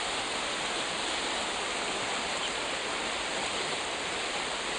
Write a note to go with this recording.
Stream sound, On the bridge, Bird cry